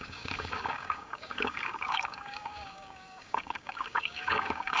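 River water slapping and splashing around a paddled raft, faint and scattered at first, then a sudden loud splash near the end.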